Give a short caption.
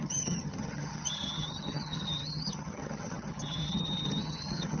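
Bald eagle calling in high, thin whistled notes: a short one.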